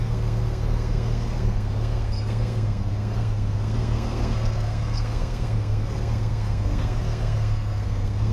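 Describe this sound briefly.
Truck engine running with a steady low drone.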